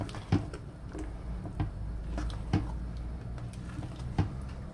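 Silicone spatula stirring thick mashed potatoes in a metal pot, giving faint, irregular ticks and knocks as it scrapes against the pot, over a low steady hum.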